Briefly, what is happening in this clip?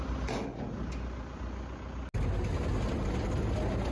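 Truck engine running while a raised dump bed pours a load of chopped corn silage onto the pile.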